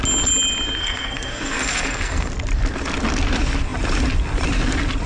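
Mountain bike rolling fast over a packed-dirt pump track: tyre noise and wind rushing over the camera's microphone, with knocks and rattles from the bike over the rollers. A brief high squeal comes about half a second in.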